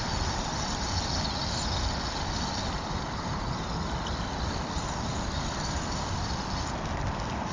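Steady outdoor background noise: a low rumble under an even hiss, with a few faint, short, high chirps.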